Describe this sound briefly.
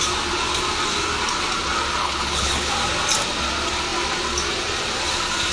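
Motor-driven chain lifts of K'NEX roller coaster models running: a steady hum with a couple of faint steady tones and scattered light clicks.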